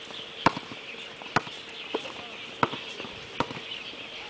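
Volleyball being struck during practice: five sharp smacks spaced roughly a second apart, over a steady high hiss.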